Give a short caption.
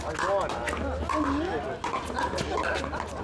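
Pickleball paddles striking a hard plastic ball in a rally: a string of sharp pops, each with a short ring, over background voices.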